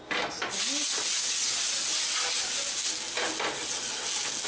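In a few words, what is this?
sizzling butter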